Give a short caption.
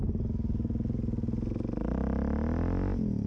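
Suzuki DRZ400's single-cylinder four-stroke engine running at low revs while riding slowly over a stony track.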